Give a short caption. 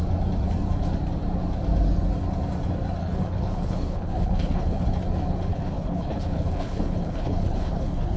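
Cabin sound of a KiHa 54 diesel railcar pulling into a station: a steady low rumble of the diesel engine and running gear, with a couple of faint low bumps.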